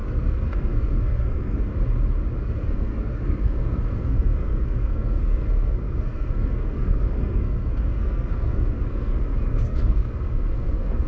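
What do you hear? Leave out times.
Steady low rumble of a car's engine and tyres on the road, heard from inside the cabin while driving, with a few faint clicks.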